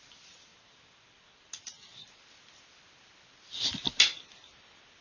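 Computer mouse being clicked and moved: a faint click about one and a half seconds in, a short cluster of louder clicks and rustling about three and a half seconds in, and one more small click near the end.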